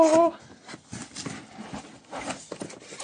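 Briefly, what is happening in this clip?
Cardboard and paper rustling and scraping as a subwoofer's shipping box is opened and its paper insert lifted out.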